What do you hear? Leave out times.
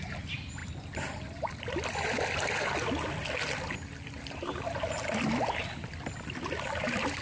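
Water trickling and lightly splashing around a kayak on a slow river, with scattered small drips and splashes.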